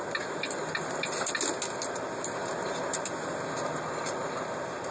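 Semi-truck running, heard from inside the cab as it creeps through a slow turn: a steady engine and road drone. Scattered short clicks and cracks come in the first two seconds, then the drone runs on smoothly.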